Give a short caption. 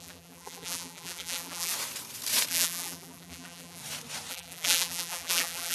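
Dry fallen leaves crackling and rustling in short, irregular bursts, as from hens pecking and scratching through leaf litter or steps through it.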